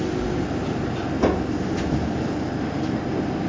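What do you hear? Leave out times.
Inside a Saltsjöbanan C10/C11 electric railcar standing at a station.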